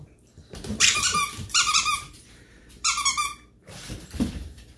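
Rubber squeaky dog toy squeezed in quick repeated squeaks, two bursts about a second apart, followed by a low thump about four seconds in.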